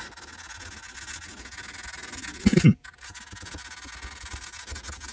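Sandpaper backed by a file rubbing faintly in short strokes along the beveled aluminum edge of a shotgun receiver's loading port. A brief, louder sound cuts in about two and a half seconds in.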